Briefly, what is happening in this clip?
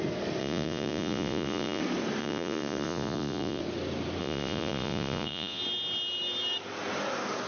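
Tractor engines running as tractors set off and drive past one after another, the engine note rising and falling as each goes by.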